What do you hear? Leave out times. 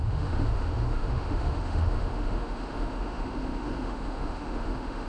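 A car driving on a wet road in heavy rain, heard from inside the cabin: a steady low rumble of engine and tyres with an even hiss over it, and a few brief faint clicks.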